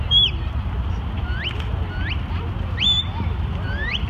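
Herding whistle commands to a working border collie: five short, pure whistle notes. Two are held high and then drop, about half a second and three seconds in, and are the loudest. Three are quick rising sweeps.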